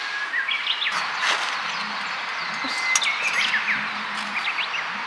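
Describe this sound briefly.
Birds chirping in short, scattered calls over a steady outdoor hiss, with a few light clicks.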